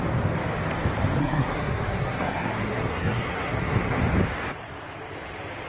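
Heavy rainstorm: a loud rush of rain and wind with gusts buffeting the microphone. The buffeting drops away sharply about four and a half seconds in, leaving a quieter, steadier rush.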